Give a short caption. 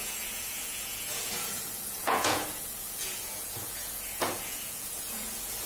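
Kitchen knife striking a cutting board while cutting potatoes: a few sharp knocks.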